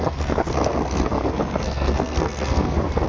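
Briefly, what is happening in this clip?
Vintage crawler tractor engine running steadily while the tractor works dirt, pulling a towed earth scraper and pushing soil with its dozer blade.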